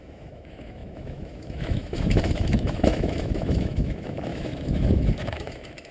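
Mountain bike, its chain thrown, rattling and jolting down a rough dirt trail at speed, with wind buffeting the microphone. The noise builds about one and a half seconds in and eases off near the end.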